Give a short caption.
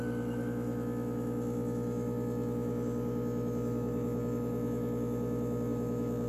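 Rancilio Silvia espresso machine's vibratory pump humming steadily while it pushes water through the coffee puck late in an espresso shot.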